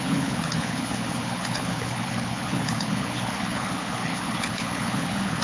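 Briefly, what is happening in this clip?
Typing on a computer keyboard.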